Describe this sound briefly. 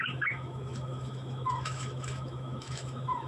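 Stripe-throated bulbul singing.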